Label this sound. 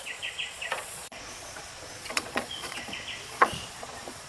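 strokes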